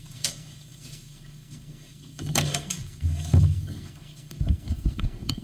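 Handling noise on a podium microphone: knocks and low thumps as a folder is set on the wooden lectern and the gooseneck microphone is grabbed and bent into place. The loudest thump comes about three and a half seconds in, and a quick run of clicks and bumps follows near the end.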